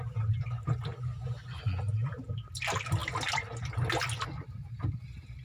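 Water splashing and sloshing in a bin of freshly caught live fish, with the loudest splashes about two and a half and three and a half seconds in, over a steady low hum.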